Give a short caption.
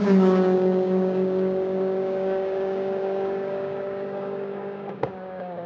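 Citroën C3 R5 rally car's 1.6-litre turbocharged four-cylinder engine revving hard on track.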